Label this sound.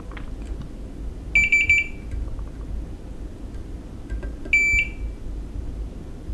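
multimeter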